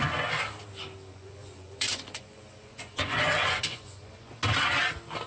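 Broth splashing and dripping as a long-handled metal strainer scoops herb dregs out of a cast-iron cauldron, in three short bursts, with a few sharp metal clinks against the pot.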